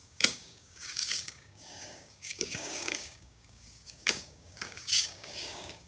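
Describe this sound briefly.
Paper trading cards being handled: cards sliding, flicking and tapping against each other in short irregular bursts.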